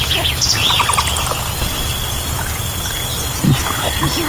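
Animal calls at night: fast high chirping trills and a steady high tone, then a low wavering call near the end.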